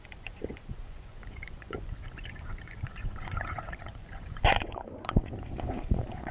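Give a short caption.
Water sloshing and gurgling around a spearfisher's action camera as he surfaces and dives again.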